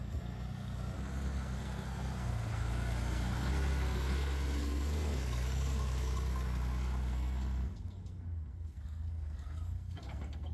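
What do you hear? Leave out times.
Off-road trucks' engines running and revving under load while climbing a steep dirt trail, with the pitch rising and falling as the throttle changes. The sound changes abruptly several times as the footage cuts between vehicles.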